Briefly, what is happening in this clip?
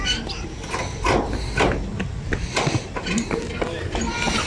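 Irregular metallic clicks and knocks from an old tractor's steering wheel and gear lever being worked by hand, the linkage rattling with each movement.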